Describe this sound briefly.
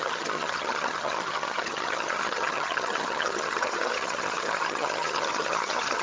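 Creek water running and trickling steadily.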